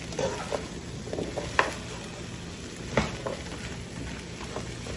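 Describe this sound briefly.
Chopped vegetables sizzling in a sauté pan as a spatula stirs and turns them.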